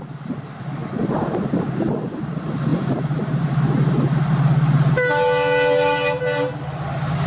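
WDP-4D diesel-electric locomotive's EMD two-stroke engine running under power as the train approaches at speed, a steady low drone growing louder. About four and a half seconds in, its air horn sounds for about a second and a half, then the rumble of the passing train continues.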